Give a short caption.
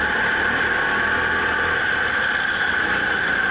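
Go-kart lapping an indoor track at racing speed, with a loud, steady high-pitched squeal over a low running rumble.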